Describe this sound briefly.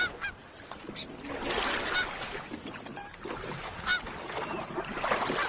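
Geese honking: many short calls scattered over swells of rushing noise.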